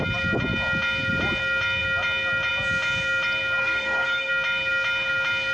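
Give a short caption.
Level crossing warning bell ringing continuously with rapid, evenly repeated strikes, a steady cluster of bell tones: the crossing is active with the barrier booms down for an approaching train.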